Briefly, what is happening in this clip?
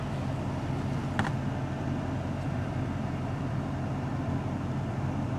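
Pickup truck engine running steadily as the truck rolls slowly, heard from inside the cab. A few light clicks come through.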